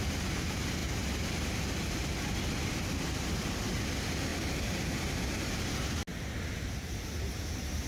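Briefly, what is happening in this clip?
Steady rush of water spilling over a dam spillway, an even noise with no rhythm.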